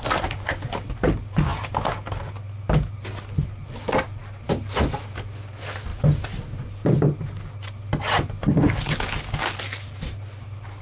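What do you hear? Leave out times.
Sealed trading-card hobby box being opened by hand and its boxed packs handled: wrapping tearing and cardboard rustling, with scattered taps and knocks. A steady low electrical hum runs underneath.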